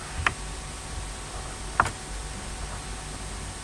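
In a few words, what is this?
computer mouse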